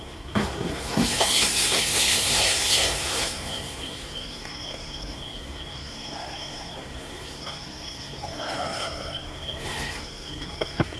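Salt poured from a stone container into a clay pot of wheat flour: a hissing rush that starts about a second in and lasts about two seconds. A steady high-pitched tone with short repeated chirps runs underneath, and a few light knocks of clay pots come near the end.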